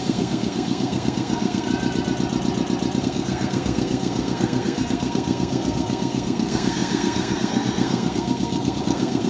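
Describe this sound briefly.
Steady machinery hum of a standing Nankai 10000 series electric train, with a fast, even pulse and a steady whine.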